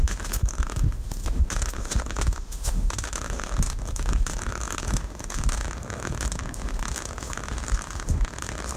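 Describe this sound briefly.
Handling noise of a phone voice recorder being carried: continuous rustling and crackling with many small clicks over a low rumble, its loudness jumping about.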